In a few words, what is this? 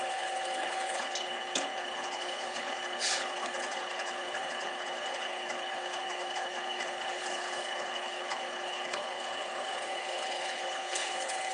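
drill press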